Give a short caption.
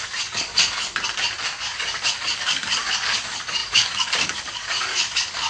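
Rapid, light patter of a small dog's paws on a foam play mat as it scampers around.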